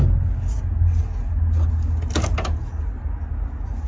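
Light clicks and rattles of dash instrument bulb holders and their wiring being handled and twisted out of the back of the dash panel. A group of sharp clicks comes right at the start and another, about three clicks, about two and a half seconds in, over a steady low rumble.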